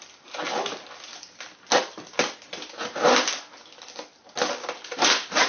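Packing material and cardboard crunching and rustling in several short, irregular bursts as a shipping box is unpacked by hand.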